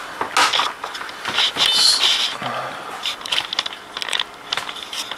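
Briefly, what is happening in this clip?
Clicks, knocks and rustling as the dishwasher's opened door panel, plastic latch assembly and wiring are handled.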